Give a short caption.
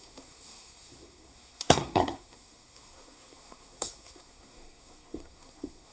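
Needle-nose pliers working the spring hose clamps and fuel hoses being pulled off an inline fuel filter. Scattered sharp clicks and knocks.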